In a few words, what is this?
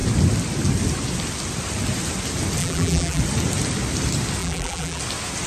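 thunderstorm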